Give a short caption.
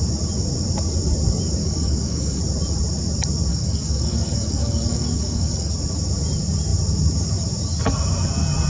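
Steady, high-pitched chorus of marsh insects, continuous throughout.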